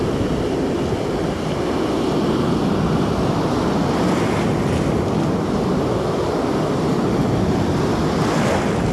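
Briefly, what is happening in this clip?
Ocean surf washing and foaming in the shallows, a steady rushing noise, with wind on the microphone.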